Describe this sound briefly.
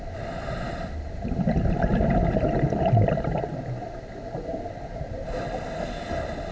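Scuba diver breathing through a regulator.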